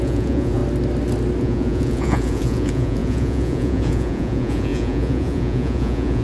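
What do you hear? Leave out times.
Steady low rumble and hum of an electric multiple-unit commuter train, heard from inside its passenger cabin.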